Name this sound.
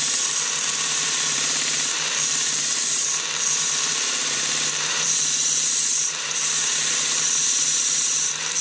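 belt sander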